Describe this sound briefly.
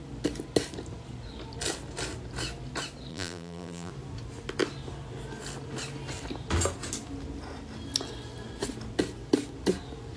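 Eating by hand from a glass bowl: faint, irregular soft clicks and taps of fingers scooping beans and chicken against the bowl.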